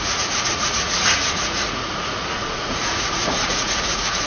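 A cloth rag rubbing clear wax over a chalk-painted wooden chair back in quick back-and-forth strokes, several a second. The strokes pause for about a second around the middle, then resume.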